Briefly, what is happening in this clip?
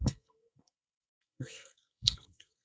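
Close-miked eating sounds.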